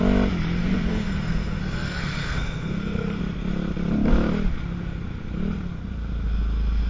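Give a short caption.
2006 Kawasaki KX250F's single-cylinder four-stroke engine running under way on a dirt trail, its note rising and falling again and again as the throttle is opened and rolled off.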